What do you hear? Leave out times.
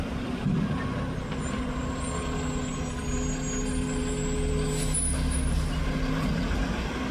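Diesel engine of a Mack front-loader garbage truck running as the truck pulls out and drives past. The engine grows louder as it nears.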